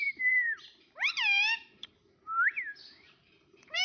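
Indian ringneck parrot (rose-ringed parakeet) whistling and calling in four separate calls. The first is a long high whistle that drops at its end, then comes a rising-and-falling call, then a short rising whistle, and a brief call near the end.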